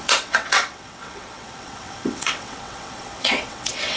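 Sharp clicks and taps of makeup containers being handled on a counter as one product is put away and the next picked up: three quick clicks in the first second, then a few fainter taps.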